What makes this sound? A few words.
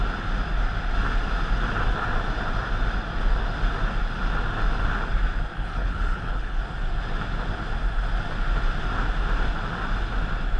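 vehicle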